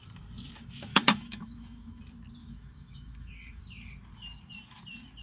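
Two sharp clicks just over half a second in, then a bird chirping, ending in a run of short repeated high notes about four a second.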